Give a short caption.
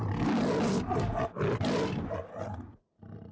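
A lion roaring, the roar of the MGM film-logo intro.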